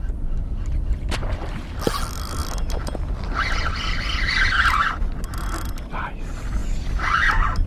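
Fishing reel being cranked in three short bursts with pauses between, as line is reeled in.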